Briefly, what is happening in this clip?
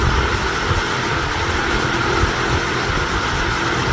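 A steady mechanical drone, like a motor running, with an irregular low rumble underneath.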